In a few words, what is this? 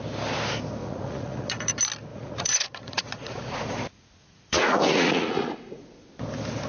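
rifle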